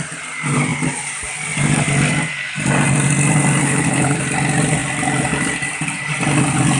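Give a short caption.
Electric jigsaw cutting through an MDF sheet.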